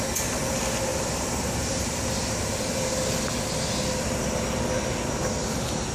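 Steady low rumble of outdoor background noise with a faint steady hum running through it, and a single sharp click about half a second in.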